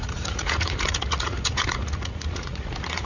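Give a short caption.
Crunching of snack chips.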